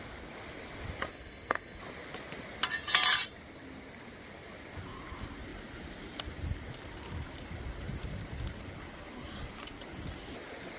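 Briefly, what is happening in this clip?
Steady rush of a stream over rocks, with scattered knocks and clinks of wood and bamboo being handled on stones.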